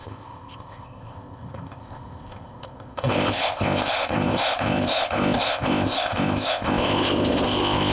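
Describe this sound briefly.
A Husqvarna 346XP two-stroke chainsaw cold-started.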